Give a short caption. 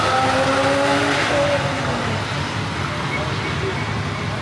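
Hyundai i30N's turbocharged 2.0-litre four-cylinder accelerating hard down a drag strip alongside another car.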